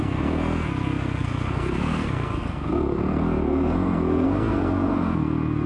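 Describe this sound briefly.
Dirt bike engine being ridden hard off-road, revving up and down continuously as the throttle is opened and closed.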